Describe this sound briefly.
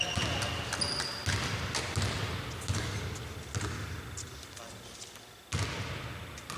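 A basketball bouncing repeatedly on a hardwood court, with players shouting to each other in louder bursts several times.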